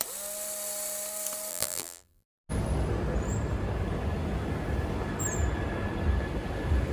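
A brief steady hum of a small motor that spins up and stops, then after a short silence, city street traffic: cars running past with a continuous low rumble.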